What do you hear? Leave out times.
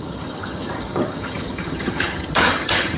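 Handling noise from a MacBook Pro laptop being carried: a few scattered knocks and bumps at irregular intervals.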